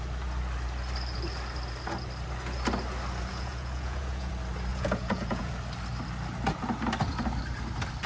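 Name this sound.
outboard motor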